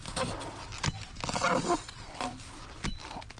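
A digging tool stabbing and chopping into soil among roots and a big rock while digging out a metal detector target: a series of sharp strikes, roughly one every half second to second.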